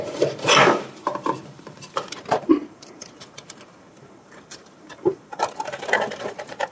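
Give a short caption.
Hand screwdriver driving screws into an SSD mounting bracket in a steel PC case drive bay: irregular clicks, scrapes and small metallic rattles.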